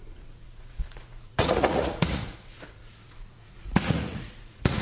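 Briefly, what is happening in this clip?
Small basketball dribbled on a hard floor.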